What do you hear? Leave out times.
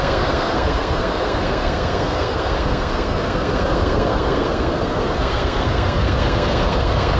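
Steady ocean surf washing on the beach, with wind rumbling on the microphone.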